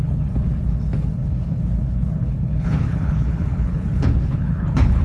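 Steady low rumble of a JR West 521 series electric train, heard from inside the car, with a few sharp clicks in the second half.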